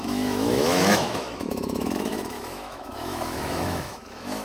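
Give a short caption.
Sherco 250 enduro dirt bike engine being ridden hard on a tight trail, revving up and falling back again and again as the throttle is worked, with knocks from the bike over roots and ruts.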